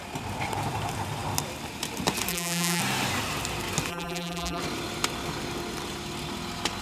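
Land Rover Discovery 3 engine running at low revs as the vehicle crawls over a leaf-covered forest slope and passes close. The engine note is steady, the tyres add a crunching noise when the vehicle is nearest, and several sharp cracks come through.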